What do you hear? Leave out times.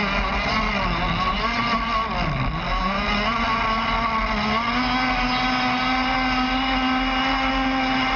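Motor of a radio-controlled scale catamaran, heard close up from the boat's own deck, running hard over choppy water.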